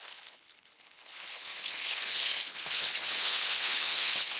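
Foil emergency space blanket crinkling as it is handled and drawn down over a seated person. The dense crackly rustle builds about a second in and keeps going.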